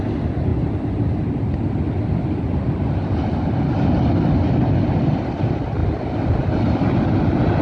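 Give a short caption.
Large ocean waves breaking on a rocky shore, a continuous rush of surf that swells as sets break, mixed with wind buffeting the microphone.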